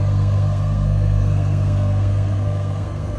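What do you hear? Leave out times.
Small tandem asphalt roller working over fresh tarmac, its diesel running with a steady deep hum.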